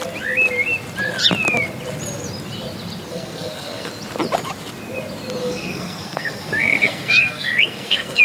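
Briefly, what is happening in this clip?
A knife cutting through chanterelle stems, giving short squeaks like a knife through rubber or rubber on glass, in two or three clusters, with small clicks and rustling of pine-needle litter.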